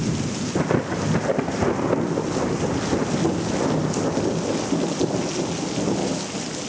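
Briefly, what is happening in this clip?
Heavy rain pouring steadily in a severe thunderstorm.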